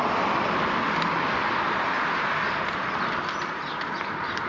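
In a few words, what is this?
bicycle ride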